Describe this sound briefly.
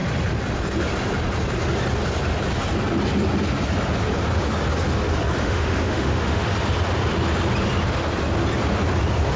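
Freight train cars rolling past close by, tank cars giving way to double-stack container cars.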